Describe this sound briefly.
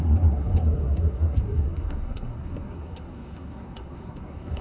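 Electric drive motor whine of a Jaguar I-Pace heard inside the cabin over low road rumble.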